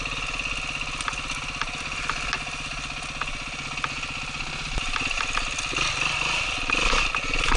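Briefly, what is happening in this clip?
Dirt bike engine running, its pitch rising and falling now and then, with scattered sharp knocks and clatter.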